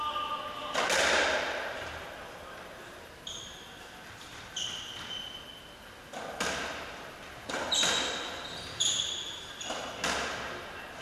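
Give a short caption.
Racketball rally on a squash court.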